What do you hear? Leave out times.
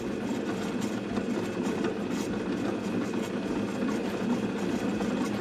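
Aikosha chemical mixer running, its drive turning two hook-shaped agitators with a steady mechanical running noise.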